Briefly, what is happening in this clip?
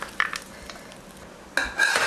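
A metal ladle stirs and turns cooked tamarind rice with peanuts in a pressure cooker pot, scraping and clinking against the metal sides.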